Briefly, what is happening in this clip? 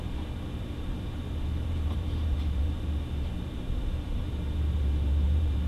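A steady low hum of room background noise with a faint even buzz above it, unchanging throughout; no crying or other clear event stands out.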